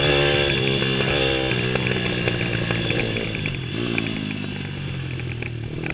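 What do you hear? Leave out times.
Stomp supermoto pit bike's small single-cylinder engine under hard acceleration on track, its pitch climbing through each gear and dropping sharply at each shift.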